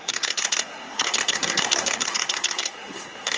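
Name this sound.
camera shutter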